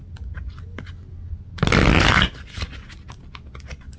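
A deck of tarot cards being shuffled: a short, dense riffle of under a second about two seconds in, with light card clicks and taps before and after it.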